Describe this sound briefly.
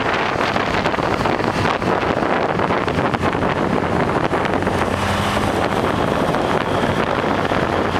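Wind buffeting the microphone on a moving motorcycle, with the motorcycle's engine running underneath.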